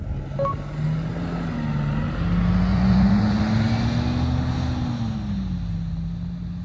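A motor vehicle's engine running, its drone rising in pitch and then falling again over a steady hiss. The sound fades away near the end.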